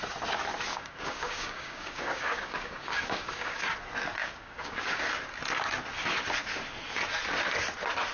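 Rustling and light knocks of paper and cardboard being handled as a cardboard box lid is lifted open, with tissue paper inside.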